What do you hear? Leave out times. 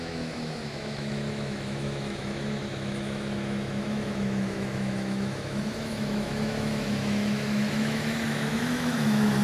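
International Harvester Pro Stock pulling tractor's turbo-diesel engine held at full throttle as it drags the weight-transfer sledge down the track, working hard under heavy load. Its steady note grows louder as the tractor comes closer.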